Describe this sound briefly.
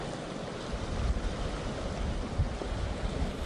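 Gusts of wind buffeting the microphone over a steady wash of water.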